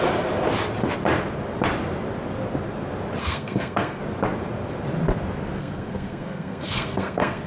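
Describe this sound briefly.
Irregular sharp knocks and clacks of hand tools on a work surface during youtiao preparation, about a dozen spread unevenly, over a steady low hum.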